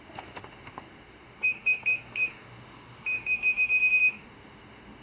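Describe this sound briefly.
Piezo buzzer on a Whirlpool automatic washing machine's control board beeping at one high pitch in quick runs of short beeps, three runs in all, as the freshly installed board is switched on and tested.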